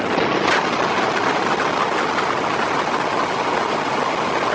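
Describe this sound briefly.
Passenger train running along the line: a steady rush of wheel and wind noise.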